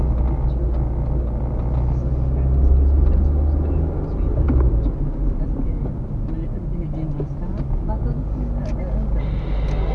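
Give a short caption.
Car engine and road noise heard from inside the cabin while driving: a steady low rumble that rises and falls a few times as the car speeds up and slows down.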